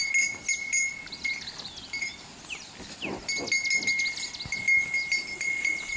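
Bells on cattle clinking and jingling irregularly, with a short lull about two and a half seconds in.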